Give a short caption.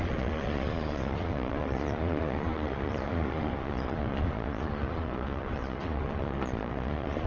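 City street ambience: a steady, continuous rumble of road traffic.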